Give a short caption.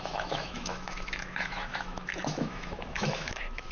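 A dog crunching and chewing food, heard as irregular crisp crunches and clicks.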